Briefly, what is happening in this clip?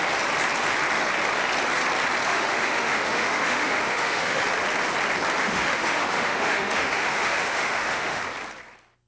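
Audience giving a standing ovation: dense, steady clapping throughout.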